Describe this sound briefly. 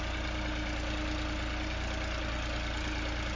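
New Holland 3630 TX Plus tractor's three-cylinder diesel engine running steadily under the load of a disc harrow. The throttle is set at 1700 rpm, and the load pulls the engine down to about 1500 rpm.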